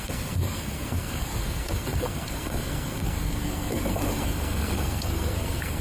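Low steady rumble of water and wind around a bass boat sitting on open water, broken by a few sharp clicks and knocks.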